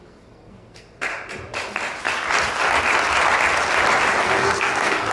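Audience applauding: the clapping starts about a second in, after a near-quiet pause, and swells into a full round of applause.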